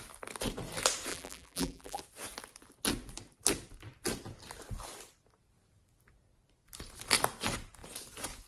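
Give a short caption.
Hands squeezing, stretching and pressing glossy slime mixed with foam beads (floam), giving dense runs of sticky clicks and pops. The runs come in three stretches.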